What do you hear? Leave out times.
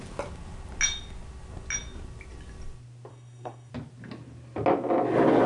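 A few faint glass clinks as vodka is poured from a bottle into a small shot glass.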